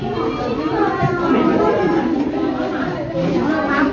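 Several people, children among them, chattering indistinctly all at once.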